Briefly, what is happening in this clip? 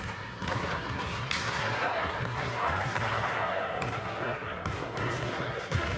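Indistinct voices talking in an echoing gymnasium, with a basketball bouncing on the hardwood court.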